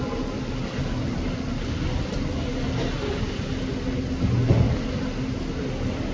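Steady low mechanical hum with a constant drone, and a single dull thump about four and a half seconds in.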